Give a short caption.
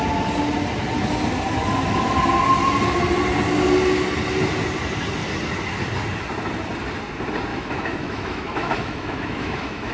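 Sanyo 5000 series electric train pulling away from a station.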